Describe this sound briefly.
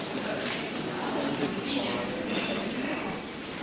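Several people talking, with footsteps on cobblestones.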